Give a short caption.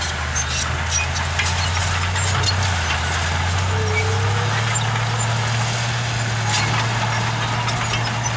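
Diesel engine of a small crawler bulldozer running steadily.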